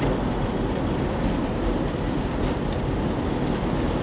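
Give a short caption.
City traffic and road noise heard from a car on the move: a steady rush of tyres and engines.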